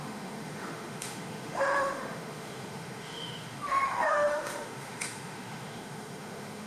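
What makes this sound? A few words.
dog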